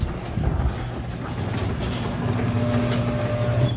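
Overhead garage door going up: a steady mechanical rumble from the opener and the door running along its tracks, with a constant low hum and a higher steady tone joining in about halfway through.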